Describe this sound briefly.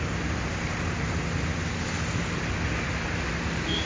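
Steady road-traffic noise from cars, lorries and two-wheelers moving slowly over a rain-soaked road.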